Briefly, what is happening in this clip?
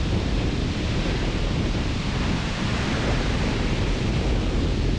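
Wind buffeting an action camera's microphone while the bike rides along: a steady, loud rumbling noise.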